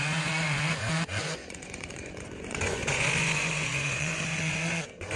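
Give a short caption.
Gas chainsaw cutting through a large log.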